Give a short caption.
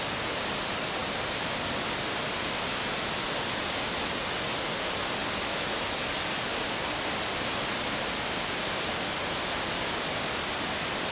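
The flood-swollen Pemigewasset River rushing through rocky rapids and over Livermore Falls: a loud, steady rush of whitewater that does not let up.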